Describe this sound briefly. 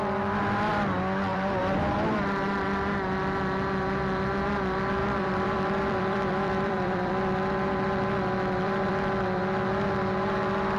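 Multirotor drone's electric motors and propellers whining steadily, loud on the onboard action camera's microphone.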